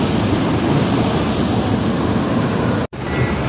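Steady roar of city street traffic and wind noise, with no voices. It drops out for an instant about two and a half seconds in, and faint, evenly spaced high beeps start just after.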